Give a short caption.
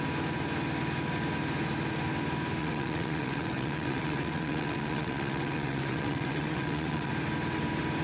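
Hidromek backhoe loader's diesel engine running steadily at an unchanging speed.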